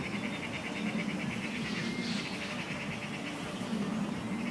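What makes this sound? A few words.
animal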